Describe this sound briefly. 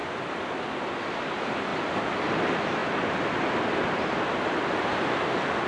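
Surf on a calm Pacific Ocean washing over and around a rocky outcrop.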